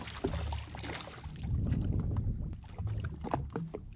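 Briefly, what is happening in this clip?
Wind buffeting an action-camera microphone on a drifting jetski, with water slapping against the hull and short clicks and splashes.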